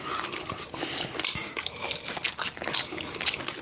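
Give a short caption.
Close-miked eating: two people biting and chewing corn on the cob and fried food, a steady stream of irregular wet mouth clicks and crunches.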